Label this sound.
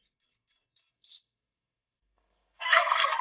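cat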